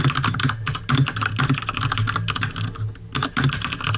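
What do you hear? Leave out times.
Steady typing on a Durgod Taurus K320 mechanical keyboard with Cherry MX Brown switches: a fast, irregular clatter of key presses.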